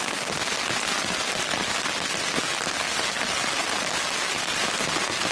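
Heavy rain falling on the surface of a shallow river, a steady, dense patter of countless individual drops.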